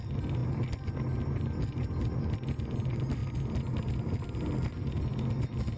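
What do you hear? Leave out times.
Speedboat running fast: a steady low engine drone under heavy wind buffeting on the onboard microphone.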